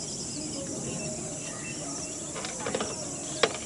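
Insects chirring steadily at a high pitch, with a few faint knocks and one sharp click about three and a half seconds in.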